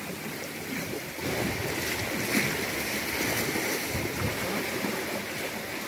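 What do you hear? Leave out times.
Sea water washing against the rocks below.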